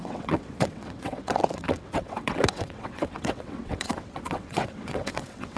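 Horse's hooves stepping on a rocky, gravelly trail: irregular crunching and clopping, several steps a second.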